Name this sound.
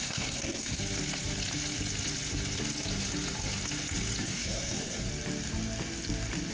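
frying onions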